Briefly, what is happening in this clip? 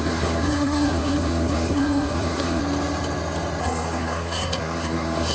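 Liebherr PR 746 crawler dozer's diesel engine running steadily under working load, with a steady whine over the engine's hum.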